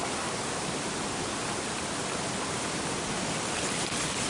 Soundscapes > Nature
Yak grunts
16/08/2025 - Alay Mountains, Kyrgyzstan Yaks grunting near Jiptik Pass in Kyrgyzstan. Recording fast forwards in the middle - silence too long Zoom H2N
mountains, yak, kyrgyzstan